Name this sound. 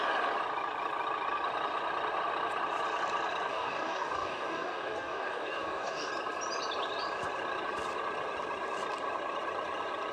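RC truck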